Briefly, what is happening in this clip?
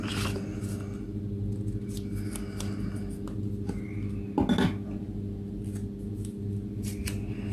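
Scissors snipping and paper pages rustling as they are handled.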